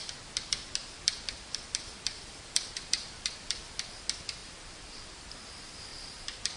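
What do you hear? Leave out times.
Chalk writing on a blackboard: a string of short, irregular taps and scratches as letters are written.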